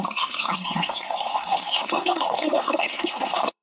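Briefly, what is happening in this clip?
Water running and splashing, as when something is rinsed under a tap, with many small clicks and a few low knocks.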